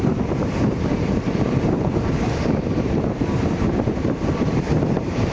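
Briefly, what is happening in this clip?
Wind buffeting the microphone over the steady running noise of a paddle steamer under way, a dense, unbroken rumble with no distinct events.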